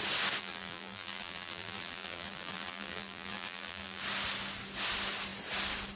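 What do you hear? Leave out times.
Dry cut rice straw rustling and crackling in irregular bursts as gloved hands gather and press the stalks into a pile. A faint steady hum runs beneath it.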